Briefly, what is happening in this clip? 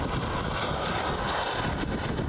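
Large radio-controlled Mi-24 Hind model helicopter flying past and climbing overhead, its engine and rotors running steadily, with wind buffeting the phone's microphone.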